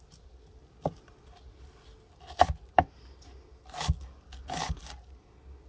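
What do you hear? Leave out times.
Mora Bushcraft Black knife chopping an onion on a wooden cutting board.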